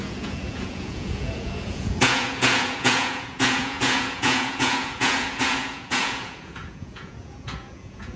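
Metal struck repeatedly: about ten sharp, briefly ringing blows at two to three a second, starting about two seconds in and stopping about six seconds in, over a low background rumble.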